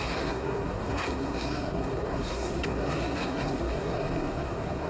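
Wooden craft stick stirring and scraping two-part epoxy on a piece of card: a few faint scrapes, with one sharper click about a second in.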